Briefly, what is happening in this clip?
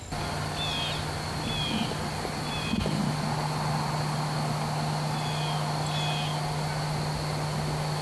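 Outdoor evening ambience: a steady high drone of crickets or other insects.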